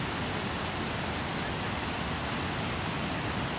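Large artificial waterfall cascading over rocks: a steady rush of water.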